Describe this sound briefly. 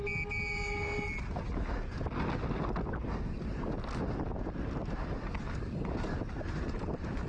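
Wind rushing over the camera microphone and the constant rattle and crunch of a downhill mountain bike ridden fast over a dry dirt trail, tyres on loose dirt and the bike clattering over bumps.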